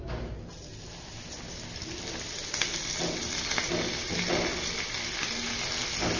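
Semolina-coated pomfret shallow-frying in oil on a flat pan: the sizzle begins as the fish goes in and grows louder about three seconds in, with scattered crackles.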